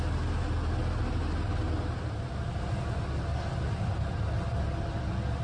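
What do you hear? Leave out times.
A ferry's engine running steadily with a deep hum and a few steady tones, with wind and water rushing over it.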